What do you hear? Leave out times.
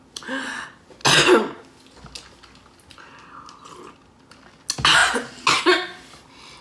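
A woman coughing and clearing her throat from the burn of spicy chili-powdered tortilla chips.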